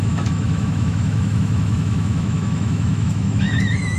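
Steady low rumble of a vehicle engine idling. About three and a half seconds in, a short warbling high-pitched call sounds over it.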